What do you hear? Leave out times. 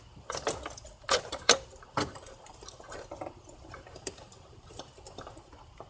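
Irregular clicks, taps and light rattles of hands working among the plastic intake manifold, wiring harness connectors and hoses of a VW 2.0T TSI engine bay, busier in a few stretches.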